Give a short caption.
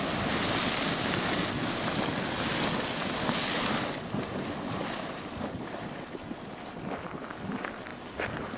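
Minute Man Geyser erupting.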